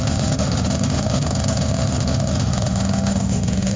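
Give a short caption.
A falling whine.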